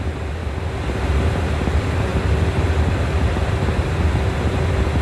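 Steady airflow and engine noise inside an Airbus airliner in descent: a deep rumble under a rushing hiss, with a faint steady hum.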